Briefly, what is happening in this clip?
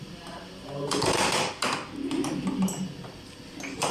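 Programme selector dial of an Indesit WIUN82 washing machine being turned by hand, giving a few irregular clicks and knocks.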